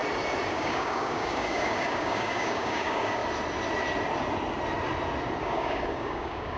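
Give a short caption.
Boeing KC-767A tankers' twin General Electric CF6 turbofans at climb power on departure: a loud, steady jet rumble with a thin high whine sliding slowly down in pitch as each tanker passes. The sound changes abruptly a few times where passes by different tankers are joined.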